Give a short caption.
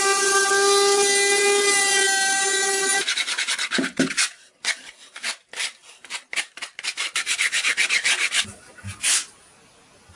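Table-mounted sanding drum running with a steady motor whine while a carved wooden panel is sanded against it.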